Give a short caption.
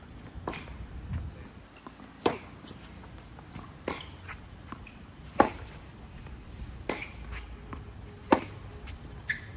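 Tennis balls struck by rackets in a baseline rally on a hard court.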